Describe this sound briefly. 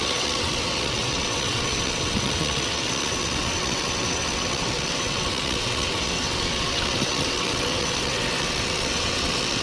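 ScotRail Class 334 electric multiple unit humming steadily at the platform.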